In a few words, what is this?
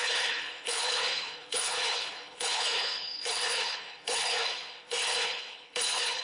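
hammer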